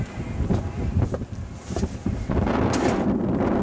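Wind buffeting the microphone: an uneven low rumble with scattered knocks, growing louder and denser about halfway through.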